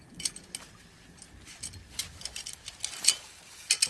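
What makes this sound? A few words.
metal hook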